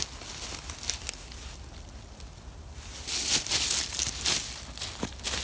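Footsteps crunching and rustling through dry fallen leaves. The steps come irregularly and grow louder from about three seconds in.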